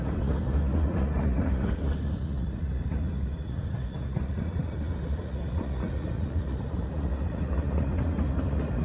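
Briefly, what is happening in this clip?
Freight cars rolling past at close range: a steady rumble of steel wheels on rail with a continuous clickety-clack as the wheels cross rail joints.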